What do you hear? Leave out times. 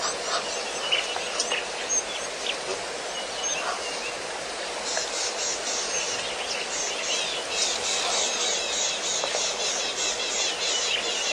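Many birds chirping and calling at once over a steady outdoor background hiss.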